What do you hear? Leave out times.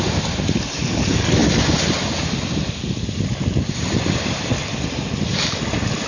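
Small sea waves washing in and draining back over a gravelly beach, with wind buffeting the microphone.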